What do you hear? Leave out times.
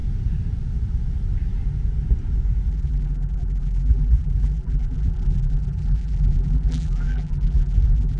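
Steady low rumble of passing road traffic, with a few faint short high chirps.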